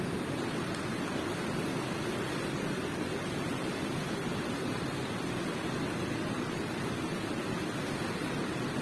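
Water running steadily in a cave: an even, deep rush with no breaks or distinct splashes.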